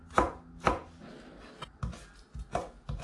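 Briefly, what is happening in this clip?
Kitchen knife slicing garlic cloves on a plastic cutting board.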